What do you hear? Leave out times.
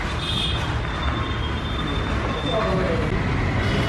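Steady low rumble of background traffic or motor noise, with faint voices in the background.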